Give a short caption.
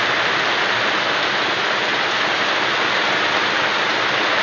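Heavy tropical downpour: a steady, even hiss of rain falling on and around a hut's corrugated metal roof.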